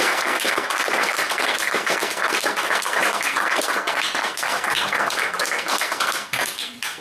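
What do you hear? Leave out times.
Audience applauding with dense clapping right after the last piano chord stops.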